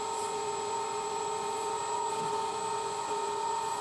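Electric hydraulic pump of a LESU Komatsu PC360 RC excavator running with a steady high whine while the boom is worked.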